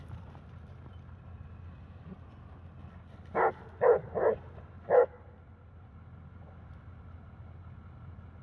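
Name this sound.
dog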